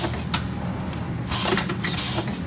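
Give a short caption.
Automatic jelly-stick form-fill-seal packing machine running: a steady low motor hum.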